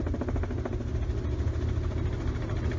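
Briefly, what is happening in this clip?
A John Deere 4040 tractor and round baler running with a steady hum.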